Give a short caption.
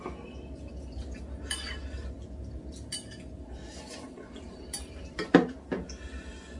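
Chopsticks clicking and scraping against ceramic bowls and the noodle pot as black-bean-sauce noodles are served and eaten, with a noodle slurp, over a low steady hum.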